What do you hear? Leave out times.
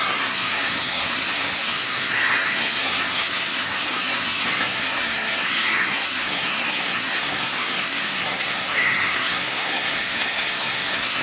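Young kitten mewing.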